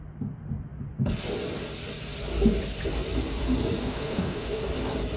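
Kitchen tap turned on about a second in, after a couple of light knocks: water runs steadily from the tap onto a plastic colander and into a stainless steel sink.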